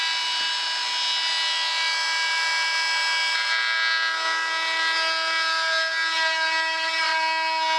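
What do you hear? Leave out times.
Handheld oscillating multi-tool running with a steady whine while its blade cuts the rudder out of the tail fin of a model jet.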